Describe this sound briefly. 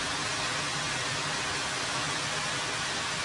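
Floodwater rushing down a street in a torrent, a loud steady rush with no break.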